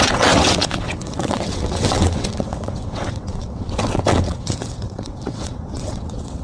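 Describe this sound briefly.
A bunch of keys jangling in the hand, with plastic shopping bags rustling and scattered knocks and clicks of handling.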